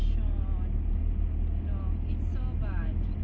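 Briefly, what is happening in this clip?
Steady low rumble of a moving vehicle heard from inside while driving: engine and tyre noise on a wet road. Indistinct voices talk over it.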